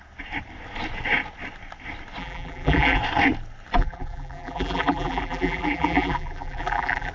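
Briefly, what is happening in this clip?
Muffled underwater sound through a camera housing: water rushing and rustling with irregular knocks.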